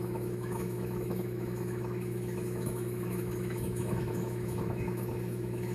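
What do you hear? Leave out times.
Steady low hum.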